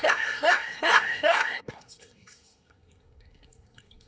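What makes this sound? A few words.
laughter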